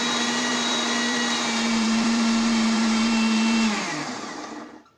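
Maharaja Whiteline Nano mixer grinder with a stainless-steel jar running at full speed, grinding cooked tomatoes, onion, cashews and almonds into a smooth paste: a loud, steady motor whine. About four seconds in it is switched off, and the whine falls in pitch as the motor spins down and fades within a second.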